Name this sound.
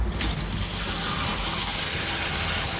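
running water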